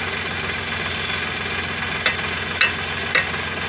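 Tractor diesel engine idling steadily. From about halfway in, four sharp knocks come at even intervals of about half a second, louder than the engine.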